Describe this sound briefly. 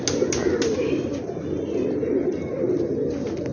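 A flock of domestic pigeons cooing together in a continuous low chorus.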